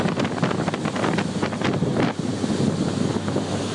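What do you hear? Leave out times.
Wind rushing and buffeting over the microphone aboard a motor yacht under way, with a steady low engine drone and rushing water beneath it.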